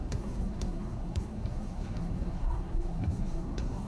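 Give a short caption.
Chalk writing on a blackboard: a string of faint taps and short scratches as the chalk strikes and drags across the board.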